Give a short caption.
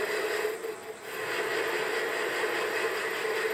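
Metal lathe running with a parting tool cutting into a spinning finned engine cylinder: a steady hiss and whine of the cut.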